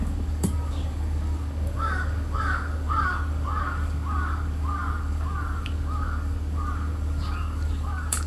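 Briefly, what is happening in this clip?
Chewing and a few short slurps of spicy instant noodles eaten with chopsticks, over a steady low hum.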